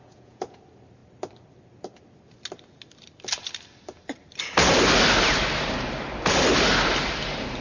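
Slow footsteps on a hard floor, then a handgun fired three times about a second and a half apart. Each shot is loud and trails off in a long echo.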